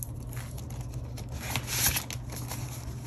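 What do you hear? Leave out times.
Paper dollar bills rustling and crinkling in quick, irregular handfuls as they are pulled from a clear binder pocket and fanned and counted by hand.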